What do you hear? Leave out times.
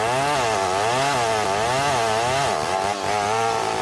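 New West 707 chainsaw running at high revs while ripping lengthwise through a squared timber beam.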